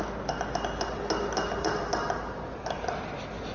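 A stirrer clinking against a small glass beaker while cold-setting mounting powder and liquid are mixed: a quick run of light clinks, about four a second, that stops about halfway through, with a few fainter ones after.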